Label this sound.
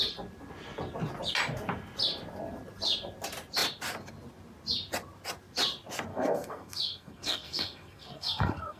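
bird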